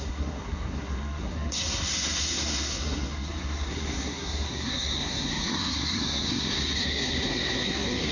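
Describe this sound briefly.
London Underground S Stock train pulling away from the platform, over a steady low rumble.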